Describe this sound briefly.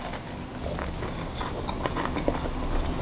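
A person chewing a mouthful of freshly baked almond financier.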